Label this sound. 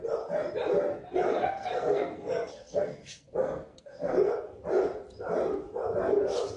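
dog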